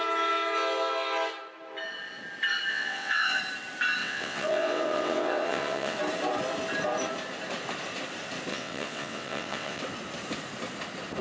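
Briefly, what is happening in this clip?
NJ Transit push-pull commuter train passing at speed.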